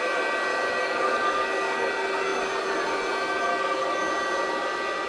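Electric air pump running steadily, a hissing whir with several steady tones, blowing up an inflatable toy castle; it fades near the end.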